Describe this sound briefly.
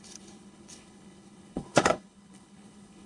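Hands handling small parts and wires on a tabletop.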